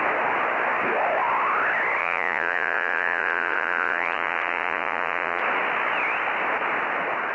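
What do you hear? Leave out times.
Radio receiver static: a steady hiss with a few whistling tones that swoop down and up in pitch.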